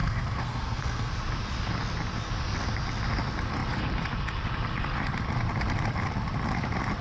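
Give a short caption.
Steady wind rumble on the microphone of a camera mounted on a moving road bike, mixed with tyre and road noise.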